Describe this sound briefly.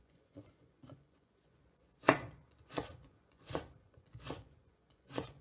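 Chef's knife slicing a carrot into thin strips on a wooden cutting board.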